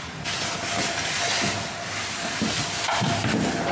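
Camera handling noise: a rustling hiss as the camera is picked up and carried, over a faint steady hum, with a few brief scrapes near the end.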